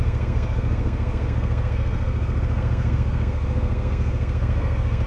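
Motorcycle engine running steadily, with an even low pulsing from its firing and no change in speed.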